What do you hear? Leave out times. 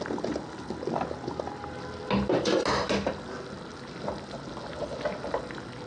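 Cooking pot sounds: irregular clinks and knocks of a utensil against a pot.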